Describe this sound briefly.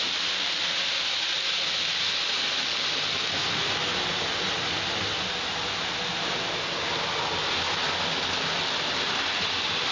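Hornby model railway locomotive running along the track: a steady whirring rattle of the motor and the wheels on the rails.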